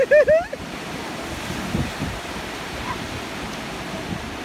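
Ocean surf washing onto the beach, a steady rush with wind on the microphone. In the first second a child's voice gives four short high cries.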